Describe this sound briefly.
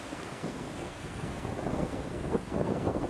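Sea surf breaking against shore rocks, a steady rushing wash with wind buffeting the microphone.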